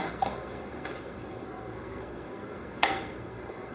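Light clicks of a spoon against a small bowl as turmeric powder and water are stirred, a few faint taps at first and one sharper tap about three seconds in, over quiet room tone.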